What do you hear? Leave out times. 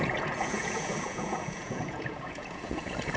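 Scuba regulators heard underwater: a steady bubbling and gurgling of exhaled air.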